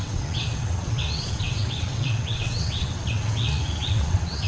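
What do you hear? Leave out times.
Natural ambience.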